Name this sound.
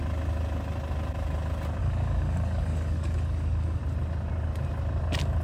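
car engine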